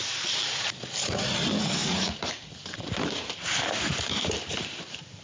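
Taped cardboard shipping box being cut and opened: tape slit with a knife, cardboard flaps scraping and packing paper rustling, with several sharp knocks.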